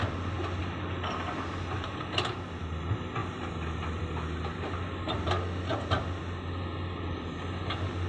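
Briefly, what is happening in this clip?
Komatsu PC200 hydraulic excavator's diesel engine running steadily under load as it digs.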